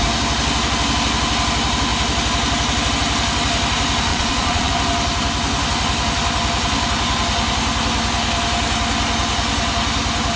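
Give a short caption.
Vertical band sawmill running steadily while its blade cuts through a thick, hard teak beam.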